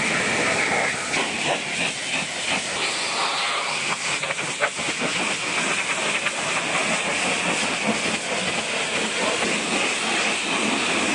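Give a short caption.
Pressure washer lance spraying a high-pressure jet of water onto a car's wheels, tyres and front bumper: a loud, steady hiss of spray that changes as the jet moves from one surface to another.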